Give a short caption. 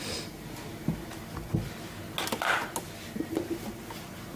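Hard clicks and taps from an iPad Air and Apple Pencil being handled on a tabletop. A couple of light taps come first.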